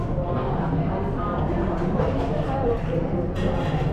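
Indistinct voices of people talking in the background of a restaurant dining room, with no close voice.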